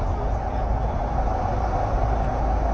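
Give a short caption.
Steady outdoor city-street background noise with a low rumble, typical of road traffic heard through a phone's microphone while walking.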